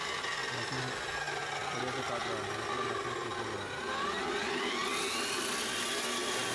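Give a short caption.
14-inch abrasive cut-off machine (chop saw) cutting through iron.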